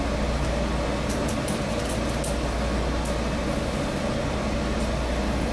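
Steady low room hum, with a few faint light clicks between about one and three seconds in, as a metal RF calibration standard is handled on the end of the test cable.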